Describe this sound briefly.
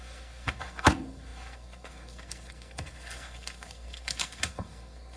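Rustling and crinkling of bubble wrap and a cardboard box as wrapped items are lifted out and set down on a wooden desk.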